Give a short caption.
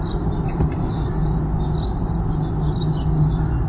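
Low, steady hum of a small under-counter freezer's compressor running just after being plugged in and starting up. Faint bird chirps sound over it.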